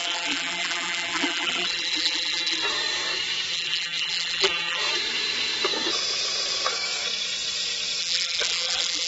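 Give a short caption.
Flatbed pen plotter running: a steady high-pitched mechanical whine and hiss whose pitch shifts a couple of times as the gantry and pen carriage move, with scattered single clicks.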